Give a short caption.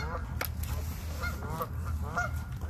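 A flock of Canada geese honking, many short calls overlapping and repeating throughout, over a steady low rumble.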